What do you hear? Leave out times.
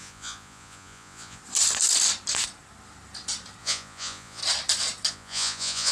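A kitten playing with a cloth on a laminate floor: scattered light clicks, scratches and rustles of claws and fabric on the floor.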